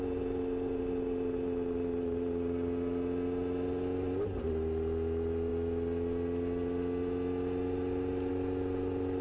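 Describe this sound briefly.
Kawasaki Z900RS inline-four engine running through a Misty Kintaro short-pipe muffler with a steel L silencer, heard from the rider's seat while cruising.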